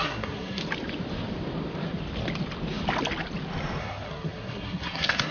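Wind buffeting the microphone over sea water sloshing in a rocky pool, with a few short splashes or knocks.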